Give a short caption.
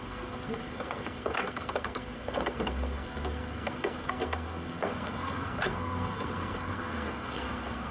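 Hands working fabric out from under a sewing machine's hemmer foot, with irregular light clicks and taps from the fabric and machine parts over a low background.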